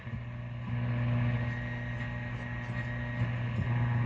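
Speaker of an RCA Victor vintage tube radio giving a steady low hum with static hiss, tuned off any station. The hum drops away abruptly near the end.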